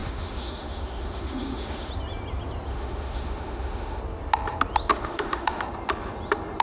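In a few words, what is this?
wooden knocking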